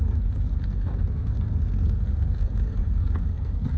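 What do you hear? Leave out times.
Car driving on wet city streets.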